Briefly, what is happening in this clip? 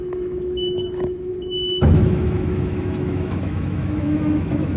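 Airport special-baggage conveyor in operation.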